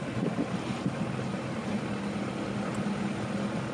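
Car engine and road noise heard from inside the cabin while driving: a steady hum, with a few short knocks in the first second.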